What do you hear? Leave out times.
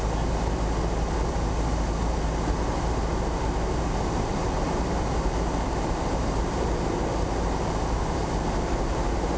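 Cessna 172SP's four-cylinder Lycoming engine and propeller running steadily on final approach, heard from inside the cockpit as a constant low drone mixed with rushing airflow noise.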